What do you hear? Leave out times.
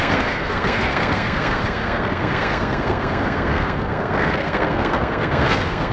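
Wind buffeting the microphone, with an SAB Goblin 770 RC helicopter flying overhead.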